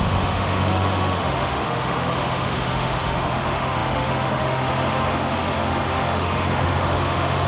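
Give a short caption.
Distant road traffic heard from high above: a steady, even rush of passing cars with a low hum underneath.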